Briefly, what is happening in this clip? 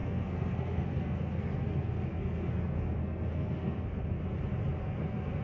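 Steady engine and tyre drone heard inside the cabin of a Chevrolet Spin 1.2 LT cruising on a highway.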